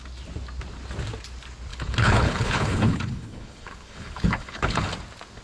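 Wooden knocks and creaking from the boards of a demolished old wooden shed, with a louder noisy clatter about two seconds in and a few sharp knocks near the end.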